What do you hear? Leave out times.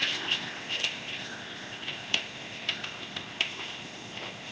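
Eating rice and fried chicken by hand from a cardboard takeaway box: short, irregular crackles and wet smacks, a dozen or so, over a steady background hiss.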